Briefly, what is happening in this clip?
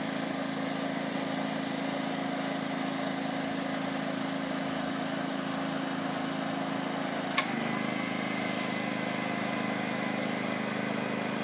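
Small engine of a bungee retrieval winch running steadily.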